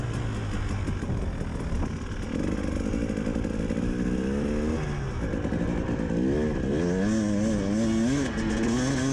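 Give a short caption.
Dirt bike engine under way off-road, its pitch climbing and dropping again and again as it is shifted and throttled.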